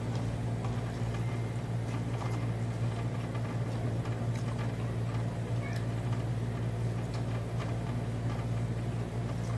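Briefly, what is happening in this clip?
Small scattered clicks and smacks of eating with the hands: chewing and fingers picking food from a plate, over a steady low hum.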